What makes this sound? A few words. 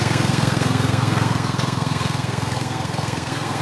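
vehicle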